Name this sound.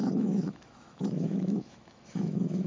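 dog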